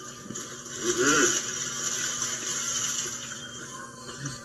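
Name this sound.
voice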